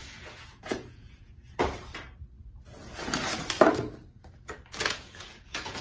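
Rustling and clattering of cosmetics packaging being handled, in several short bursts with sharp clicks, the loudest about two and a half to three and a half seconds in.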